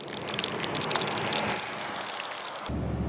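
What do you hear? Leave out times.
Small snow pellets (graupel) hitting a car's glass and bodywork: a dense, irregular run of sharp little ticks over a hiss.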